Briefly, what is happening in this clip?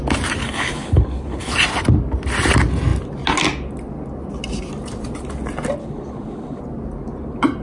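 Raw starch being bitten and chewed, with squeaky crunches.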